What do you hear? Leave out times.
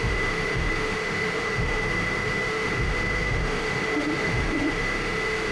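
Elegoo FDM 3D printer running mid-print: a steady whir from its cooling fans with a constant high whine over it.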